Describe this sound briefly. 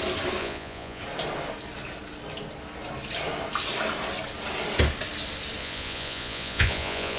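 Tap water running and spraying from a kitchen faucet and hose side sprayer into a stainless steel sink, rinsing it out.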